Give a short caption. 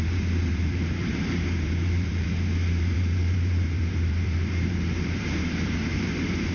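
Steady drone of a de Havilland Canada Twin Otter's two PT6A turboprop engines and propellers in flight, heard from inside the cabin.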